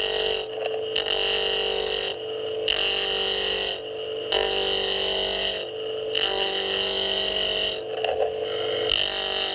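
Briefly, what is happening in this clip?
A few short handling knocks and clicks while the pen blank is set up on the wood lathe.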